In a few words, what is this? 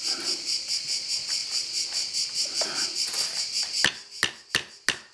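hammer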